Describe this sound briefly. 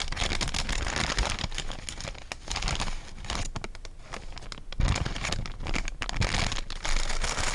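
Glassine envelopes and old paper being handled close up: steady crinkling and rustling with sharp crackles as stamps are sorted.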